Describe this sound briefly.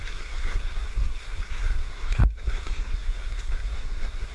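Whitewater rapids rushing around a kayak, with low rumbling wind noise on the microphone.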